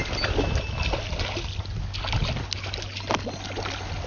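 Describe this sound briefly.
Running and splashing river water as a hooked white-spotted char is played on light lure tackle, with irregular small splashes and knocks throughout over a steady low rumble.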